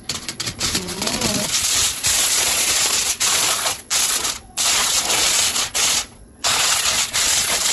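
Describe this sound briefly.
Aluminium foil crinkling and crackling close up in irregular bursts as it is spread and crimped over a baking pan to cover it.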